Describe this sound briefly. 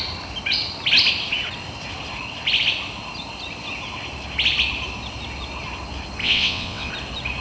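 Outdoor birdsong.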